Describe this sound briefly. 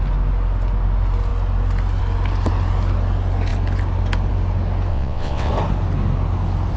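Portable generator running with a steady low hum, with scattered knocks and clicks of handling.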